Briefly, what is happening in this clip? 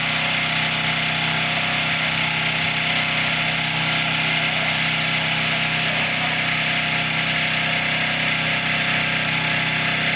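Engine-driven pressure washer running steadily, its motor note under the hiss of the high-pressure water spray.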